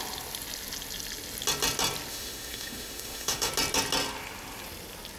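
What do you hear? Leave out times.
Garlic and shallots sizzling softly in oil in a stockpot.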